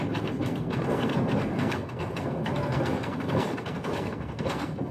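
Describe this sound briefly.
Mine train cars rattling and clattering along a narrow rail track, a steady, loud din of dense metal knocks and clanks from a bumpy ride.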